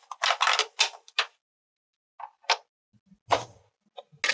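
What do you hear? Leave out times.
Hard plastic toy pieces being picked up and set down, a run of sharp clicks and knocks.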